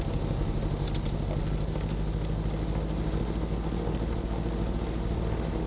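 Sparrowhawk gyroplane's engine and pusher propeller running steadily at low power while taxiing, heard from inside the open cockpit as an even, unbroken drone.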